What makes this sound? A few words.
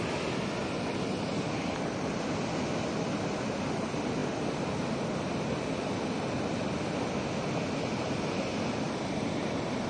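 weir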